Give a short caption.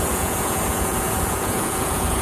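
Steady outdoor background noise: a low rumble with a faint hum over it.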